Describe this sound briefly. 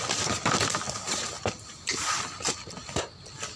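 Dry leaves and plant material rustling and crunching irregularly, with several sharp clicks.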